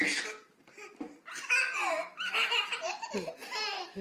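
Babies laughing in repeated bursts: a loud laugh right at the start, then a run of shorter laughs through the rest.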